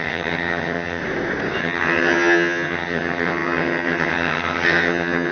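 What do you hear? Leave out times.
Traxxas E-Maxx electric RC monster truck driving on dirt and gravel, swelling louder several times as it speeds up, with a high motor whine rising in pitch during the bursts and a few short knocks.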